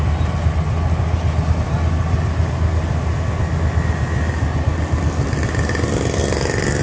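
Maxxi Bimo crawler rice combine harvester running, its diesel engine a steady low drone. The sound grows brighter, with more rattle and whine, near the end as the machine passes close by.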